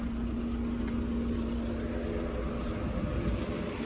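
Ford Fiesta's four-cylinder petrol engine idling steadily and evenly. It runs smoothly on all cylinders now that a new ignition coil is fitted; the burnt coil had left it firing on only three cylinders and cutting out.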